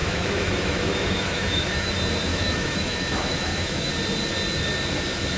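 Steady even background noise with a faint high whine running through it, like a fan or machine running.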